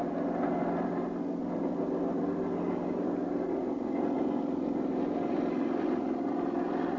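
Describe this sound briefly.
Steady engine drone of military landing craft and amphibious vehicles working through the surf.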